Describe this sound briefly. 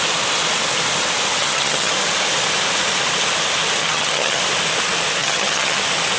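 Mountain stream rushing and splashing down over rocks in a small cascade, a steady even rush of water.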